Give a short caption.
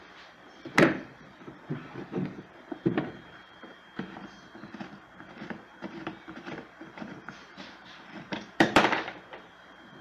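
Hard plastic clacks and knocks as the grille guard of a pedestal fan is worked loose and handled.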